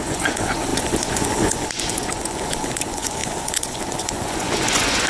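Wood campfire burning, crackling with scattered sharp pops, the loudest about one and a half seconds in.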